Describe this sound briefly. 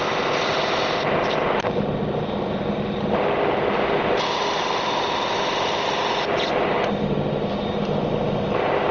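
Metal lathe running and turning a bronze bar down with a single-point tool in light passes toward finished diameter. A broad cutting hiss comes and goes several times; in the short gaps between cuts a lower machine hum stands out.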